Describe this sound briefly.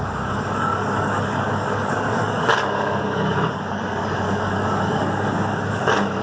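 A 1977 Peterbilt 359's diesel engine running on the road, heard from inside a car following it, over the car's road noise.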